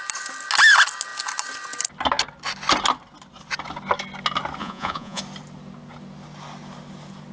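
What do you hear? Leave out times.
Hand tools clinking, knocking and scraping on the steel of a car's wheel arch, with a few short metallic squeals.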